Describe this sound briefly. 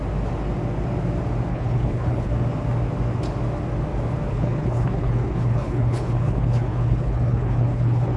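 Steady low mechanical hum filling a large factory hall.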